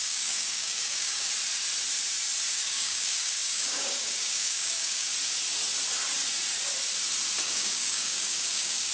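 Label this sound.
hiss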